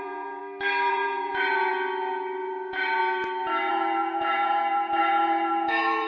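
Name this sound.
church bell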